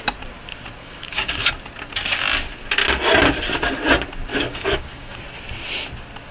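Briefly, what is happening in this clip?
Hard plastic parts being handled: irregular clicks, taps and short scrapes.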